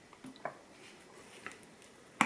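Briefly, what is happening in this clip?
Small clicks and taps of a measuring spoon and a spice container being handled.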